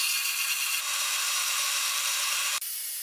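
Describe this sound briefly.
Angle grinder grinding a san mai Damascus steel blade: the motor's whine alternates with the louder, harsher noise of the disc biting into the steel.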